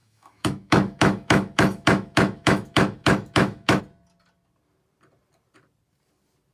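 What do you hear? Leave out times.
Hammer rapidly striking a screwdriver to chip hardened grout out from around a tub-and-shower valve stem set in ceramic tile.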